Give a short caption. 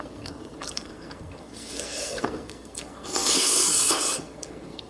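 Close-up eating sounds as two people chew fried rice and spicy stir-fried chicken (dakgalbi). Wooden spoons click and scrape against a metal pan and bowls.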